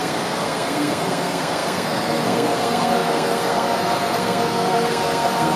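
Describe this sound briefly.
Electric model train running along the track, heard from on board: a steady rolling noise of wheels on rail with a faint motor whine.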